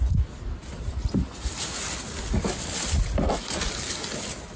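Dried onion stalks and leaves rustling as harvested onions are handled, with a few soft knocks and the snip of garden shears trimming the tops off.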